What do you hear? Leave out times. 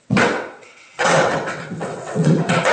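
Wooden framing timber being handled.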